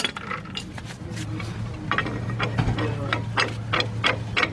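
Scattered metallic clicks and clinks of a steel C-clamp and hand tools being picked up and fitted against a brake caliper, over a low steady hum.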